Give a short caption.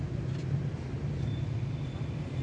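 Steady low rumble of road traffic.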